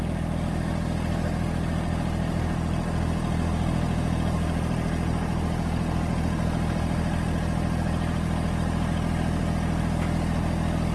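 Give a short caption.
Massey Ferguson GC1723E compact tractor's three-cylinder diesel engine running steadily.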